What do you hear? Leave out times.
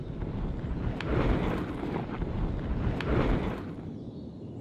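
A rolled rug dragged in tugs across cobblestone paving.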